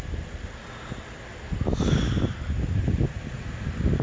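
Wind buffeting the phone's microphone: a low, uneven rumble that gusts louder about halfway through.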